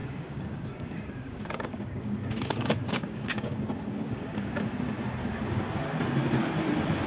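Scattered clicks and clinks as a steel tumbler and things around it are handled and set into a refrigerator's freezer compartment, over a steady low hum.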